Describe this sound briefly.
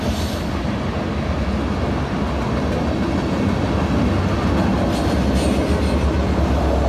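Freight train of tank cars and covered hopper cars rolling past at steady speed.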